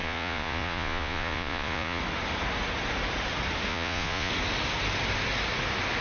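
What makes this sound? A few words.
road traffic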